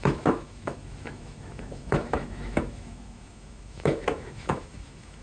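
A small ball being punched with the fist in a boxing-style striking drill: three clusters of light taps about two seconds apart, each a sharper tap followed by one or two softer ones as the ball lands.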